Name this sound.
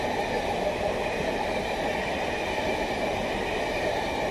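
steam train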